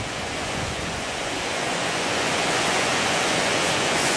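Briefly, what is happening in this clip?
River water rushing over shallow rapids, a steady hiss, with wind buffeting the microphone in low gusts.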